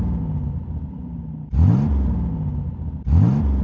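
Car engine revved in three sharp blips about a second and a half apart, each rising quickly in pitch and then settling back down.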